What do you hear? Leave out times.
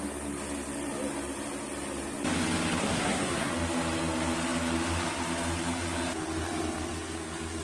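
Propellers of a JOYANCE JTC30 roof-cleaning drone, a large quadcopter, humming steadily as it hovers and flies while spraying.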